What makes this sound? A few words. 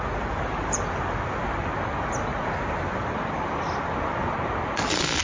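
river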